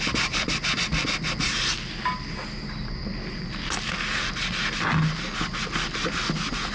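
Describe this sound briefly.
Scouring sponge scrubbing a soapy plastic motorcycle coolant reservoir, a rapid rasping rub of quick back-and-forth strokes.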